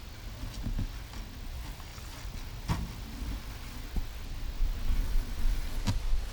path of seasons, june meadow, piramida - walking, string thing touching tall grass
Maribor, Slovenia, 13 June